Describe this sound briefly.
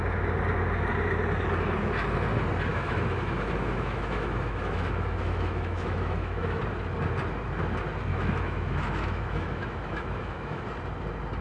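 Stainless-steel passenger cars of a long passenger train rolling past as it pulls out of a station, a steady rumble of wheels on rail with occasional light clicks.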